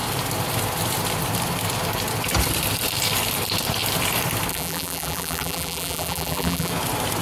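Paniyaram batter frying in a little oil in a paniyaram pan: a steady sizzle with fine crackling, busier from about two seconds in.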